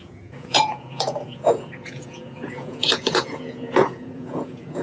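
Glass lab beakers and a plastic filter funnel being handled and set down on a benchtop: a series of light clinks and knocks, the loudest about four seconds in.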